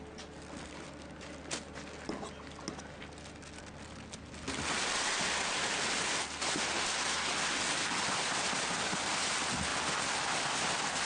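Thin plastic shopping bag crinkling as hands work prawns into breadcrumbs inside it: a few light rustles at first, then loud continuous crackling of the bag from about five seconds in until shortly before the end.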